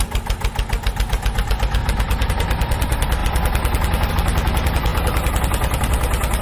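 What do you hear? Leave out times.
A tractor engine chugging steadily with a rapid, even knock, like a single-cylinder diesel.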